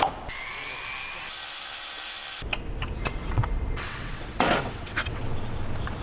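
Ratchet wrench clicking as a diesel injector hold-down bolt is undone, with a steady rasping stretch of about two seconds that stops abruptly, then scattered metal tool clicks and clinks. The injectors are coming out so water can be blown from the cylinders of a flooded engine.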